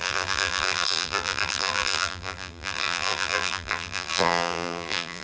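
Fine-toothed hobby razor saw cutting through a plastic model aircraft fuselage with quick rasping back-and-forth strokes, thinning out about halfway as the last of the cut goes through to part off the nose section.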